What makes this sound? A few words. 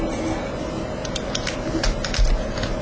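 screw threads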